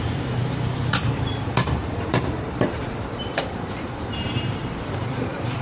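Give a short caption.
Large butcher's knife chopping through goat ribs on a wooden chopping block.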